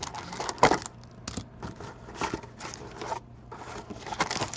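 Hands rummaging in a cardboard trading-card box, scraping cardboard and rustling foil card packs in short irregular bursts, with one sharp tap a little under a second in.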